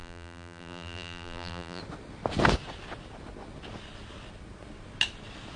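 A few faint, short bird calls over quiet outdoor background, with a brief louder noise just before the middle and a sharp click near the end.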